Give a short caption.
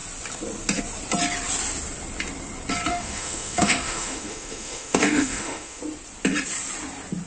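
A long metal ladle stirring and scraping chunks of meat curry in a large metal pot while the masala sizzles steadily. The ladle knocks and scrapes against the pot at irregular moments, some knocks with a short metallic ring.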